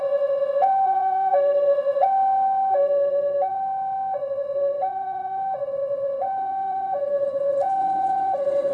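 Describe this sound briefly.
Railway level-crossing warning alarm sounding its steady alternating two-tone high-low signal, with a lower note sounding in its own slower pattern.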